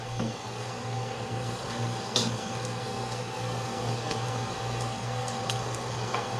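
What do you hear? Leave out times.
Metal spoon clinking and scraping against a metal wok as saucy chicken wings are stirred.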